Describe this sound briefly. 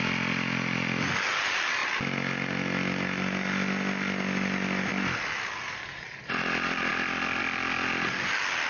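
Corded electric jigsaw cutting a pine board.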